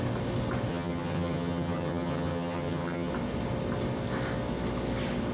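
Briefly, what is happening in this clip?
Boiled potatoes being grated on a metal box grater: faint, soft scraping strokes at an uneven pace over a steady low hum.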